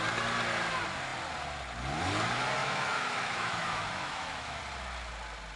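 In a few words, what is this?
car engine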